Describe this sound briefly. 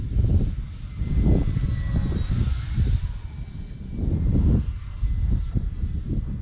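High whine of an E-flite Turbo Timber Evo RC plane's electric motor and propeller as it flies a close pass.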